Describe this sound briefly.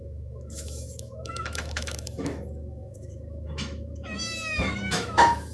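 Domestic cats meowing.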